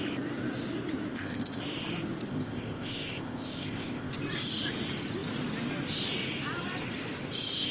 La Couarde-sur-Mer, France - Common Starlings
A big Common Starling colony, singing in the marshland. A lot and a lot of wind in the grass. And also, a very consequent mass of tourists cycling.